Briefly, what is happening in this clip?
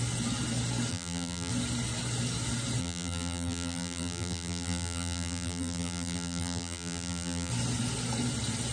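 Bathroom tap running steadily into a sink.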